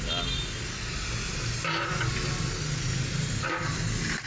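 Steady hiss with a low hum underneath, and two short scraping sounds, about two and three and a half seconds in, as the old gasket on the automatic transmission's oil pan is handled.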